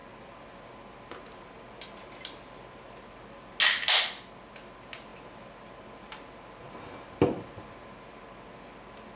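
A tall can of malt liquor cracked open about four seconds in: a sharp crack and a half-second hiss, the loudest sound here. A few light handling clicks come before it, and there is a dull knock about three seconds later as the can is set down on a stand.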